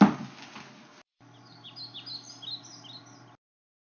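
A sharp thump as the tissue-wrapped packaging is handled, then small birds chirping faintly over a low steady hum: a quick series of short, high, falling chirps that stops abruptly.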